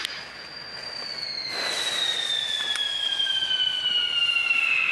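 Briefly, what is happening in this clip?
Thunder Kong XXL firework battery firing.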